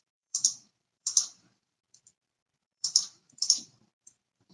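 Four sharp clicks at a computer, each a quick pair of ticks, coming irregularly over about three seconds, with a faint tick near the end.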